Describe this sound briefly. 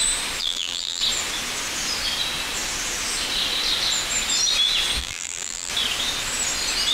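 Birds chirping and singing, many short overlapping calls and quick whistled glides, over a faint steady hiss.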